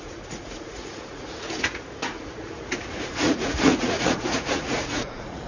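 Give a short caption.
A hand rubs and brushes across a burlap-covered tandoor bread cushion in a run of rough, rasping strokes.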